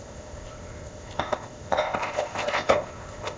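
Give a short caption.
Clicking and rattling of a plastic water bottle and a wire bucket handle being handled and hung up, in scattered clusters of short clicks.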